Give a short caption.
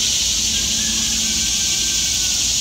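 Steady high-pitched insect chorus, with a few short, faint bird chirps scattered through, over a low steady rumble.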